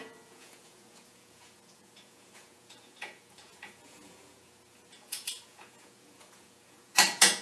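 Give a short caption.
Socket wrench and metal parts clinking in short, scattered clicks as the steering-knuckle-to-hub bolts on a Dana 30 front axle are tightened.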